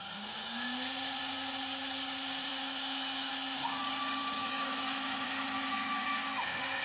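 i2R CNC router spindle spinning up with a rising whine, then running steady. From about three and a half seconds in until about seven, a second, higher whine joins it as the gantry travels the spindle across the board.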